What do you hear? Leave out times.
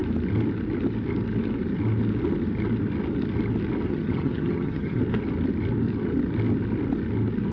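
Steady low rumble of wind buffeting a bike-mounted action camera's microphone, mixed with the rolling noise of a wide-tyred winter bike's tyres on a paved path.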